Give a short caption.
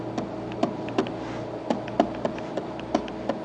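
Pen stylus on a tablet screen while writing by hand.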